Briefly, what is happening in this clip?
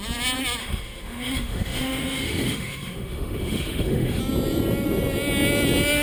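Radio-controlled catamaran boat's motor running at speed across the water, its pitch rising and falling with the throttle.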